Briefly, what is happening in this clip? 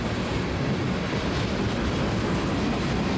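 Freight train cars (tank cars, covered hoppers, boxcars) rolling past close by.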